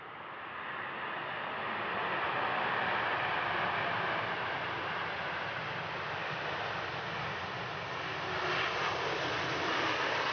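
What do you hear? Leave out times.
Jet engine noise from a Boeing 787 Dreamliner rolling out after touchdown on a wet runway, with its spoilers deployed as it slows.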